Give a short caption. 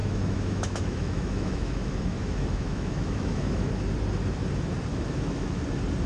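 Skyranger microlight's engine and propeller running steadily in cruise flight, heard from inside the cockpit over loud rushing air noise.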